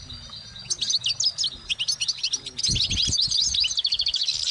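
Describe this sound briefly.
European goldfinch singing: long phrases of fast, high twittering broken by a few short pauses. A few dull low thumps sound underneath.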